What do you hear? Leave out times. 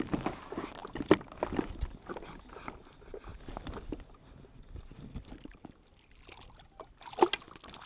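A small hooked trout splashing at the surface beside the boat.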